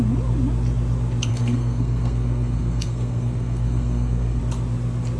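A person chewing a bite of grilled beef, with soft wet mouth sounds and a few faint clicks. A steady low hum underneath is the loudest sound.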